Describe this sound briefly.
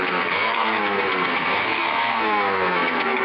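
Yamaha Aerox 50cc two-stroke scooter engine idling steadily.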